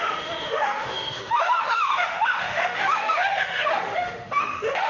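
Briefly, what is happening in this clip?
Several street dogs fighting.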